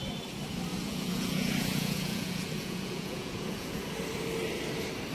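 Road vehicle driving along a street: a steady low engine hum with road and wind noise. The hum swells about two seconds in.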